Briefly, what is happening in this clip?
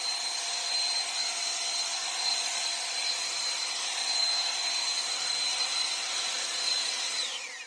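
AOETREE leaf blower running, a steady high whine over the rush of air as it blows leaves.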